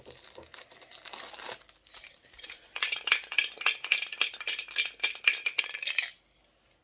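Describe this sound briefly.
A Funko Soda collectible tin can being opened by hand: two sharp metallic clicks as the pull-tab lid is cracked, a scratchy stretch as the lid is peeled back.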